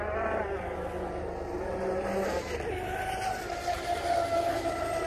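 Pro Boat UL-19 RC hydroplane running at speed: the whine of its Oxidean Marine 4082 six-pole 2200KV brushless electric motor, rising and falling in pitch.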